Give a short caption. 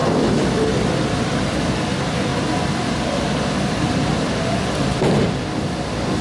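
Tenpin bowling: a ball is rolled down the lane and crashes into the pins.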